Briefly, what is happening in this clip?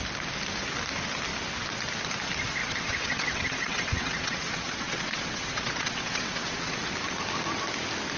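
Steady outdoor ambience dominated by a continuous high-pitched drone typical of insects, with scattered faint crackles and a few brief soft bird chirps.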